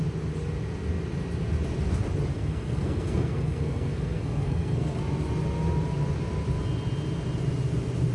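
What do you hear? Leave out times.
Inside a Trolza-5265.00 Megapolis trolleybus under way: a steady low hum and rumble from the running vehicle. A faint whine from the electric drive rises in pitch a little over half way through.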